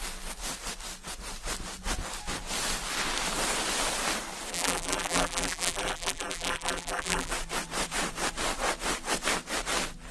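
Fluffy white faux fur being rubbed and stroked right against a microphone, making a quick run of scratchy rustling strokes, several a second, with a brief pause near the end.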